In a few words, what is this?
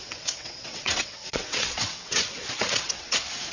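undergrowth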